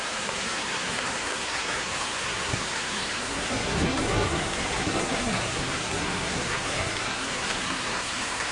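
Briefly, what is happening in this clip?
Thunderstorm: steady rain falling.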